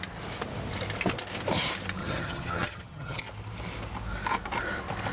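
2000 Jeep Grand Cherokee engine idling steadily, heard as a low hum inside the cabin, with a few light clicks from handling.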